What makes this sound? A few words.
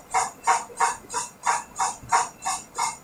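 ticking mechanism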